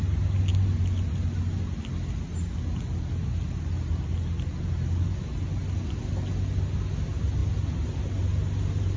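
Steady low engine rumble with a hum, dipping slightly now and then.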